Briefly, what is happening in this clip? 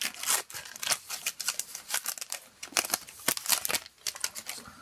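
Foil wrapper of a Magic.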